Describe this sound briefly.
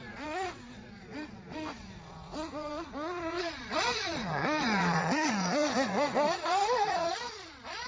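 Mugen MBX7R 1/8-scale nitro buggy's Picco P3R engine revving up and dropping off again and again as it laps the track.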